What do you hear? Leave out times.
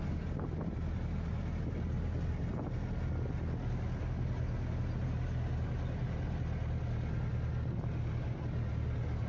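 Ashok Leyland Ecomet truck's diesel engine running steadily while hauling a 16-tonne load, heard from inside the cab, with road noise over it.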